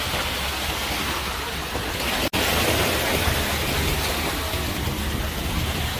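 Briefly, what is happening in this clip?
Sea water washing and splashing against granite shore rocks, a steady rush with wind on the microphone.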